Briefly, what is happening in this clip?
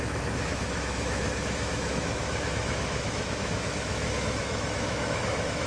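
Rail-washing work train passing close by: a steady broad hiss of the passing train.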